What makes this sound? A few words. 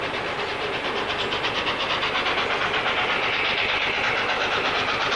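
steam locomotive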